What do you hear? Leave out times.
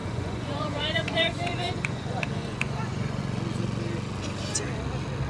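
Distant, indistinct voices of players and spectators calling across an open field over a steady low hum.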